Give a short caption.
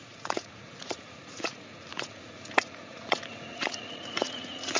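Footsteps of 8-inch-heel platform sandals on a concrete sidewalk.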